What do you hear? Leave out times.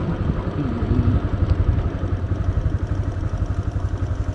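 Motorbike engine running while being ridden over a rough dirt track.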